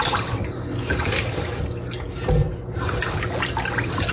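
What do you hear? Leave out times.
Hands scrubbing and swishing soapy water inside a red enamel-lined pot in a stainless steel sink: irregular small splashes and drips, with a few light knocks of the pot against the sink.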